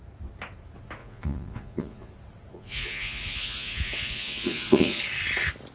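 A steady hiss lasting about three seconds that starts and stops abruptly, after a few light knocks.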